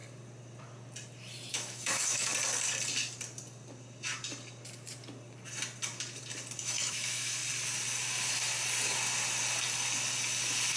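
Fork clinking and scraping against a ceramic plate of spaghetti, then a long slurp of noodles: a soft, hissing suck that starts about halfway through and holds for several seconds.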